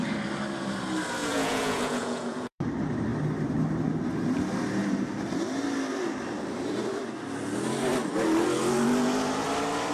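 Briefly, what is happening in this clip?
NASCAR Truck Series race trucks' V8 engines running at speed past the listener.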